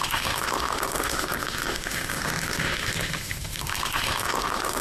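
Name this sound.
water pump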